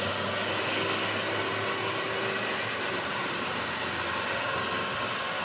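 Mitsubishi Colt Diesel truck's engine droning steadily as the loaded truck labours up a steep grade.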